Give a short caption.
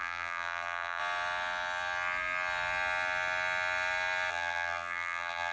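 Electric pet hair clippers running with a steady buzz while trimming the fur on a cat's paw.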